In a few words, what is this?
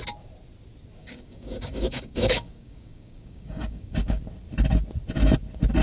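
hand saw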